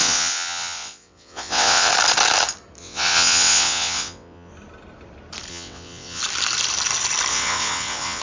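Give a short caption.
Kitchen food-prep sound of something poured into a metal bowl.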